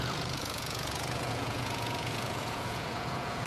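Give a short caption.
Small go-kart engines running, the sound swelling and fading several times as karts drive past.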